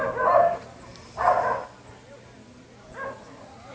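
A dog barking in the distance: a few faint barks with pauses between them.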